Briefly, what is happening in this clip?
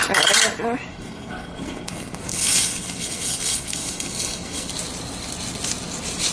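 Dry panko breadcrumbs poured from a canister into a measuring cup: a few taps and clicks.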